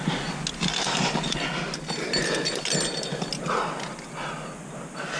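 A lead climber's breathing as he climbs, with the metal carabiners and quickdraws on his harness clinking in a few sharp clicks, the clearest about a second in and again near three seconds.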